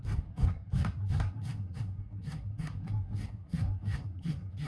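Quick, regular rasping strokes, about three a second, of a knife working root vegetables by hand.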